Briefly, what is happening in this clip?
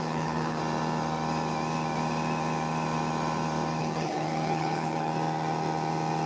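Hangkai 3.5 hp gasoline outboard motor running steadily at cruising throttle, driving a pedal boat along. Its pitch wavers briefly a few times.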